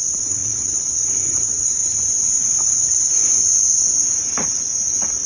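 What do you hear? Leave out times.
A chorus of cicadas.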